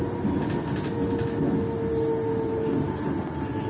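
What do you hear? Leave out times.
Electric passenger train heard from inside the carriage: steady running rumble of wheels on track with a motor whine that slowly falls in pitch as the train slows for a station.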